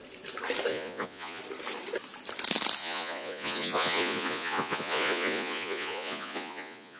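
Wet string mop sloshing in a bucket of water, then lifted out with water streaming off it back into the bucket in two louder rushes about two and three seconds in, fading to a trickle.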